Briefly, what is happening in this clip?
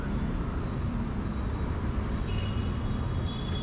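Busy city road traffic with a steady rumble and a few short high beeps.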